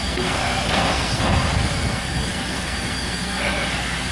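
Two standing steam locomotives, Robert Dollar No. 3 and Quincy Railroad No. 2, hissing steadily, with a short louder rush of steam about a second in.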